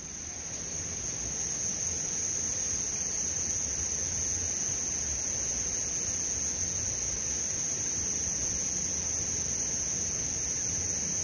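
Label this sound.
insects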